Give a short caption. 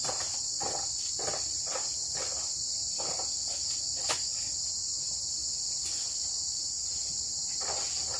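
Steady high-pitched insect chorus, with irregular sharp knocks and thuds as oil palm fruit bunches are thrown and land on a truck and the ground.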